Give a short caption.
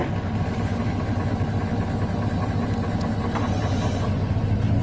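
An engine idling steadily.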